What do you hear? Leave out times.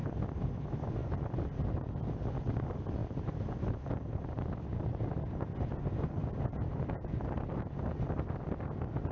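Steady wind rush buffeting a helmet-mounted action camera's microphone on a moving maxi-scooter, with the SYM Maxsym TL 508's parallel-twin engine droning steadily underneath at an even cruising speed.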